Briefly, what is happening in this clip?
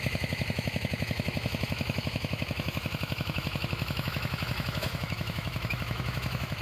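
Diesel farm tractor engine running steadily under load, with a fast, even chugging.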